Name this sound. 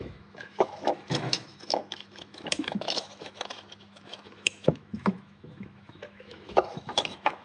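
ignition coil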